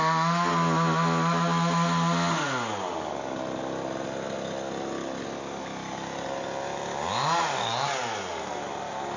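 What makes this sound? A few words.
chainsaw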